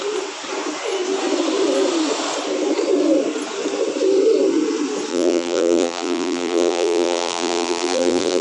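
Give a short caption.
A flock of domestic pigeons cooing continuously, many low warbling coos overlapping one another.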